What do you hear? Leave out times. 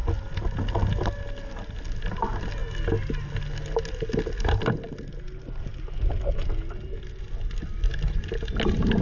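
Underwater sound on a shallow coral reef.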